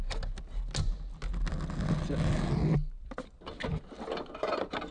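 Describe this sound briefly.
Plastic wiring-harness connectors being handled and pushed together: a run of small clicks and rattles.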